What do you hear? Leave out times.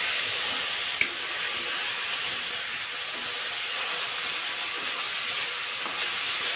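Onions and chopped tomatoes sizzling in hot oil in a metal kadai as a steel spatula stirs and scrapes them against the pan.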